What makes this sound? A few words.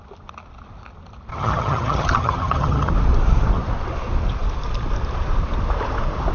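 wind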